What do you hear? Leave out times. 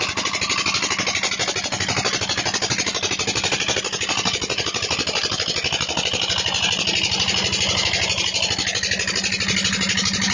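Single-cylinder Petter-type ('Peter') diesel engine running steadily while driving a tubewell water pump, with water gushing from the outlet pipe into a concrete tank.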